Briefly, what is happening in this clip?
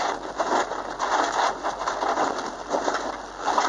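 Loose gravel and dirt crunching under the tyres and stones rattling against the underside of a Subaru Impreza, heard from inside the cabin at speed. It is a constant gritty clatter that swells and fades, with no clear engine note standing out.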